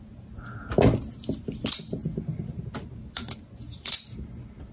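Benchmade Bugout axis-lock folding knife being worked open and shut while its pivot is dialed in: a handful of sharp, separate metallic clicks as the blade locks and snaps closed, the loudest about a second in.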